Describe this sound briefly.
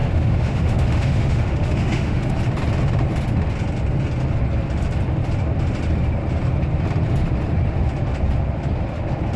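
Steady low engine and road rumble heard from inside a moving vehicle, with scattered faint ticks and rattles.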